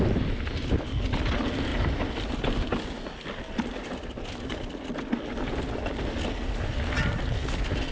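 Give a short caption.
Mountain bike rolling down a rocky dirt singletrack: tyres crunching over loose stones, with the bike rattling and knocking over the bumps and wind rumbling on the action-camera microphone.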